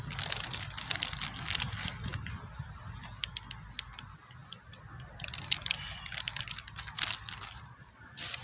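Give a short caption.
Plastic bait packets crinkling and crackling as they are handled and opened for dry groundbait powder, in irregular sharp clicks throughout, over a low steady rumble.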